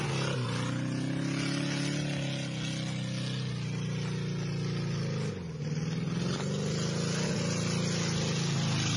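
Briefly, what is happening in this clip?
Volkswagen Beetle engines revving hard, the pitch rising and falling again and again as the cars are driven through mud.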